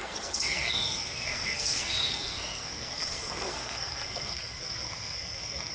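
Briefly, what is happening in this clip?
Nature ambience: birds chirping and calling over an even hiss like running water.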